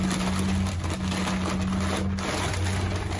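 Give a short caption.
Tissue packing paper crinkling and rustling as an item is unwrapped by hand, a busy stream of crackles. Low held notes sound faintly underneath.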